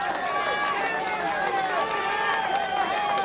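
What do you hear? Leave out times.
Crowd of onlookers calling and shouting over one another, many voices overlapping, with scattered clapping.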